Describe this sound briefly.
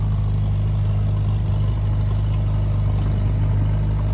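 Komatsu D20A crawler bulldozer's diesel engine running steadily under work.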